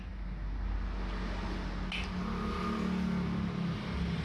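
Large plastic building blocks clicking and knocking together as a small child handles them: three sharp clicks, the loudest about halfway. Underneath, a steady low motor drone that swells in the middle.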